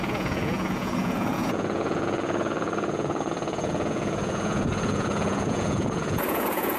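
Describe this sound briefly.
Sea King helicopter hovering close overhead: the dense, rapid chop of its main rotor mixed with engine whine.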